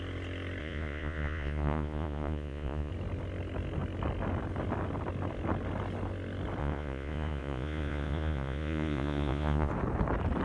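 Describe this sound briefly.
Vehicle engine running steadily while driving along a rough gravel road.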